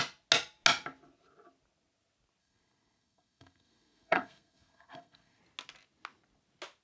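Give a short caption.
Small plastic and metal parts of a radio-controlled car clicking and rattling as the wheel hub area is taken apart by hand.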